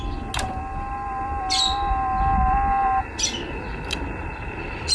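FT8 digital-mode signals from the Elecraft KX3 receiver's audio: several thin steady tones at different pitches, some shifting in small pitch steps and one stopping about halfway through. The signal is listened to while the ATAS-120 motorised antenna is driven up or down, and strengthens as the antenna comes closer to the right setting for the best SWR. Short high chirps come every couple of seconds.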